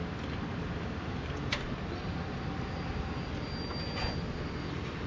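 2002 Suzuki GSX-R600's inline-four engine idling steadily just after an oil change, run so that the empty new oil filter fills. A few sharp clicks sound over it, the loudest about four seconds in.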